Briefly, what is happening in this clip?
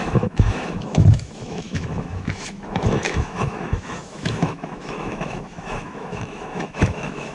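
Plastic cooler box being handled: scattered knocks and scrapes.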